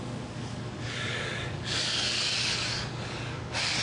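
A man breathing hard through his mouth while flexing, in forceful hissing breaths: a softer one about a second in, a longer, louder one just after, and another sharp one near the end.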